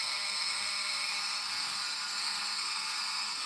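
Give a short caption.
Electric heat gun running steadily, its fan motor blowing hot air.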